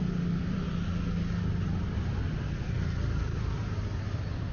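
Motor vehicle engine running on the street, a steady low hum that fades about two seconds in while low traffic rumble carries on.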